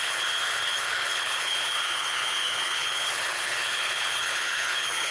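Small electric motor running steadily with a high-pitched whine, its pitch holding nearly constant with slight wobbles.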